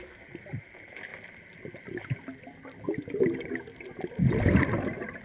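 Underwater gurgling of a scuba diver's exhaled regulator bubbles, with small knocks, and a loud rumbling rush of bubbles about four and a half seconds in lasting about a second.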